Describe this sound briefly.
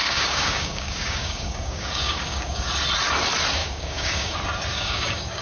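European scythes mowing tall grass.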